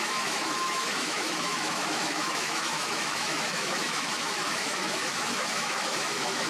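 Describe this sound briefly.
Steady, even rushing outdoor background noise with a few faint short chirps.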